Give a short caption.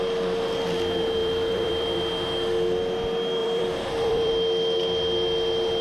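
Hoover upright vacuum cleaner running steadily as it is pushed over carpet: a constant motor hum with a thin high whistle above it.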